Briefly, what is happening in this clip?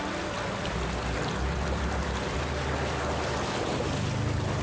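Pickup truck engine running at low revs, a steady low hum with a rushing noise over it.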